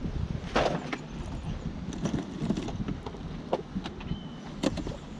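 Low rumble of wind on the microphone, with scattered light clicks and rustles of small items being handled; a brighter rustle about half a second in.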